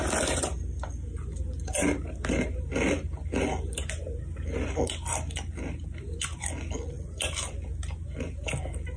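A person chewing and crunching a snack close to the microphone, with irregular crisp crunches and chewing sounds between them.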